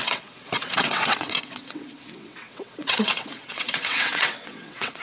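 A plastic DVD case being handled and turned over in the hands: scattered light clicks, taps and rustles.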